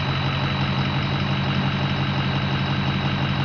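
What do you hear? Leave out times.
Truck engine idling steadily.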